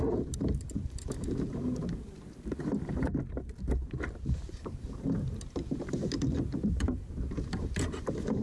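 Water lapping and slapping against a plastic fishing kayak's hull, with frequent short knocks and clicks as the rod and tackle are handled on board.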